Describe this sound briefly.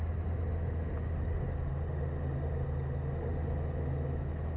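Yamaha FJR1300AE inline-four motorcycle engine running at road speed under a steady low rumble.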